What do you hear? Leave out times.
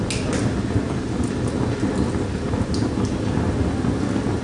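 Split wood logs burning in a fireplace.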